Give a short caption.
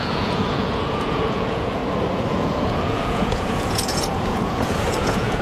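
A steady rushing noise.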